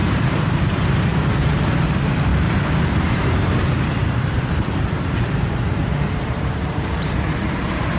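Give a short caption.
Steady road traffic noise.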